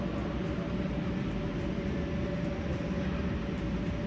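Electric air blower running steadily, a loud even drone with a constant hum.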